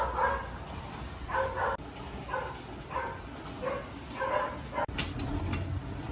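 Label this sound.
dog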